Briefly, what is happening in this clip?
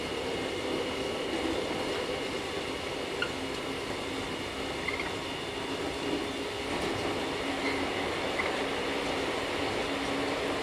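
JR 415 series 100-subseries electric multiple unit running at speed, heard from inside the car: a steady rumble and motor drone.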